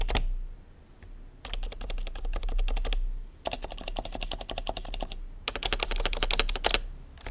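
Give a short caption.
Typing on a Happy Hacking Keyboard Professional 2 with 45 g Topre electrostatic capacitive switches.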